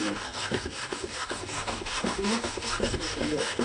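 Wire brush scrubbing the worn, paint-stripper-coated wooden top of an old step ladder chair in quick back-and-forth strokes, a dry scratchy rasp of bristles on wood as the softened paint is worked off.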